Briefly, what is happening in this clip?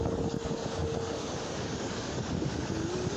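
Fast-flowing floodwater rushing over open ground, a loud steady roar with wind buffeting the microphone. A thin tone wavers up and down in steps on top of it.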